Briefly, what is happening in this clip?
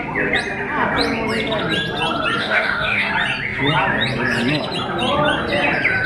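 White-rumped shama (murai batu) singing among a dense chorus of other caged songbirds.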